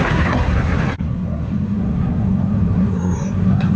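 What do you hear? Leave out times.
Car engine running steadily at idle.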